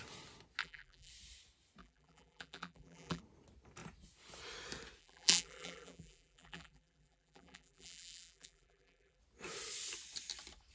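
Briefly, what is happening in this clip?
Plastic Lego bricks and minifigures clicking, tapping and rattling as a built Lego Friends Cat Hotel set is handled, with scattered sharp clicks and short rustles.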